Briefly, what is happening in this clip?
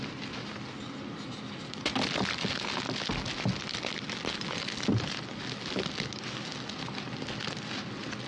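Hands crushing and squeezing red-dyed reformed gym chalk and a white chalk block into loose powder.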